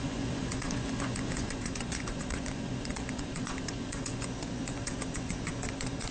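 Computer keyboard typing: irregular key clicks, a few a second, as a line of text is typed, over a steady low hum.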